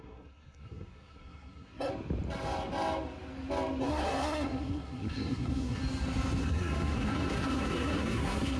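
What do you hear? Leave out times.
Air horn of a BNSF freight locomotive sounding a crossing warning: a first blast.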